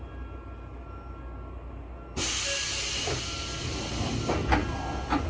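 Sotetsu 9000 series commuter train's air-operated doors opening at a station stop: a sudden loud hiss of compressed air about two seconds in, with two sharp knocks a little later, over the low hum of the stopped train.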